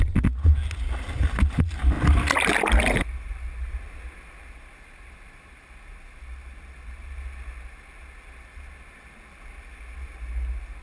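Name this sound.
underwater camera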